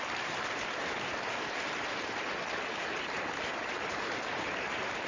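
Studio audience applauding, breaking out suddenly and holding steady.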